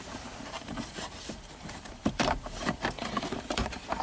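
Plastic cup holder insert of a 2010 Mazda3's center console being worked loose and lifted out by hand: a few sharp plastic clicks and knocks, the loudest about two and a half seconds in and another near the end.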